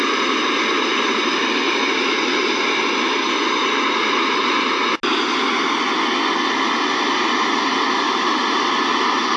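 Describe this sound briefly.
A car sound system, with a Power Systems A2800 amplifier driving Banda Electra 3k4 4-ohm speakers, plays a steady hiss-like test noise, typical of setting the gains while tuning the system.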